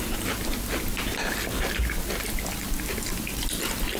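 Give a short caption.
Close-up chewing and biting of grilled beef steak, a soft run of irregular mouth clicks, along with light knife and fork contact on plates.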